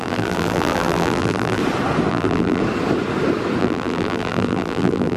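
Steady jet engine noise from a Boeing 737-900ER's CFM56 turbofans as the airliner taxis along the runway.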